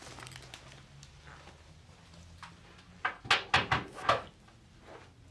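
A quick run of about five loud, sharp cracks from a chiropractic adjustment, a little past the middle, with a fainter one shortly after.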